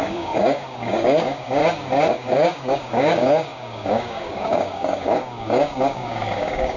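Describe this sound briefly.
Two-stroke sprint scooter engine revved in quick repeated throttle blips.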